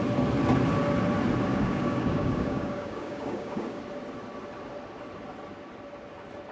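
Taiwan Railway Tze-Chiang push-pull express train pulling away from the platform: the wheels' rumble on the rails fades as the rear electric power car passes and recedes. A steady whine from the train drops slightly in pitch near the end.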